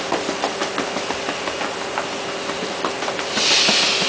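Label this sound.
hand tapping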